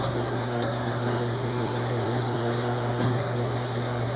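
Steady low electrical hum with a hiss over it, and a few faint crunches of crackers being bitten and chewed, near the start and again about three seconds in.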